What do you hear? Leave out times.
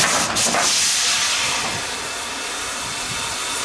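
Ruston Proctor steam excavator working its shovel into a gravel pile, its steam engine giving a continuous hiss.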